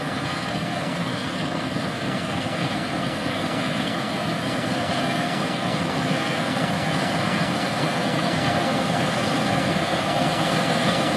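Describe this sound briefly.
John Deere S780 combine harvesting wheat with its HD40R draper head: a steady, loud machine drone of engine and threshing drives with several held tones in it. It grows gradually louder as the combine comes closer.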